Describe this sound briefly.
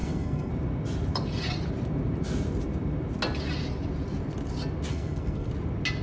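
Metal slotted ladle clinking against a steel wok and plate as boiled vegetables are scooped out of the water, several sharp clinks over a steady low rumble from the gas wok burner.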